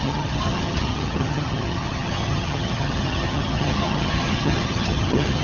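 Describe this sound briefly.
Steady low rumble of a steam-hauled heritage passenger carriage running along the track.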